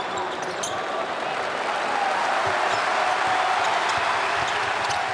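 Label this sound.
arena crowd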